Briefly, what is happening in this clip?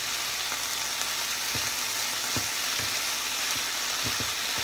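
Chicken, onion and green pepper sizzling in a hot frying pan, stirred with a black plastic slotted spatula that clicks and scrapes against the pan at irregular moments.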